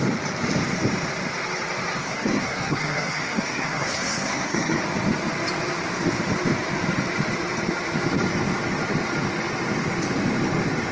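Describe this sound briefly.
Loaded log truck's diesel engine running as it turns around.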